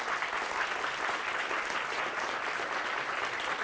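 Lecture audience applauding steadily, many people clapping at once, at the end of the talk.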